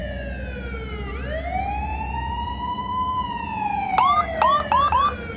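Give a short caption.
Police car siren wailing.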